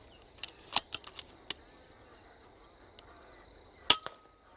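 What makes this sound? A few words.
air rifle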